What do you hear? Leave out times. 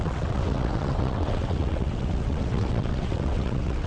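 Heavy wind buffeting the microphone over the steady rush of water and spray along the hull of a boat running fast.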